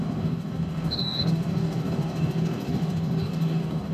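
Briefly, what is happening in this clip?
Helicopter in flight heard from inside the cabin: a steady low drone with a constant hum. A short high-pitched squeal comes and goes several times over it.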